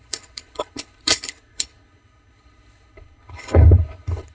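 Benchmade Morpho balisong being handled and closed: a quick run of light metallic clicks and clacks as the handles swing and latch. About three and a half seconds in comes a dull thump, the loudest sound, then a smaller knock as a knife is worked in the foam-lined hard case.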